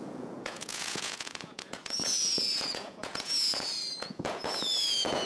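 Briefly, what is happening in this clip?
Fireworks going off in quick succession.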